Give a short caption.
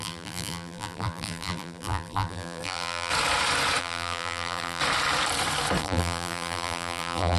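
Kitchen work sounds: scattered light clicks and knocks.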